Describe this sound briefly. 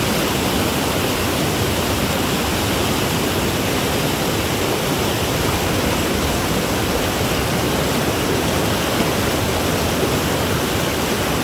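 Floodwater of a rain-swollen creek rushing steadily over rapids, an even wash of fast-moving water.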